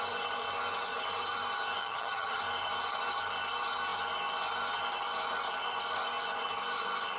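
Old 14.5-inch South Bend lathe skimming the face of a Jeep Cherokee XJ front brake disc with a carbide-tipped tool. The cut makes a steady sound with several high, unchanging tones in it.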